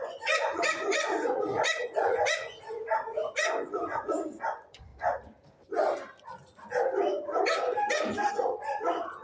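Many shelter dogs barking and yipping at once in a dense, overlapping din, with a brief lull about halfway through.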